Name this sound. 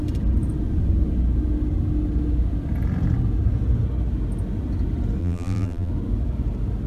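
car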